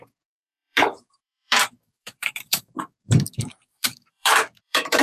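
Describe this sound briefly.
Cordless driver running in short spells as it backs hex-head bolts and Phillips screws out of a snowblower engine's sheet-metal cover, with sharp metal clinks and clatter in between.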